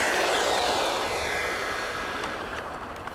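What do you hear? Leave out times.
MJX Hyper Go brushless RC car at full throttle: a high electric-motor whine with tyre rush.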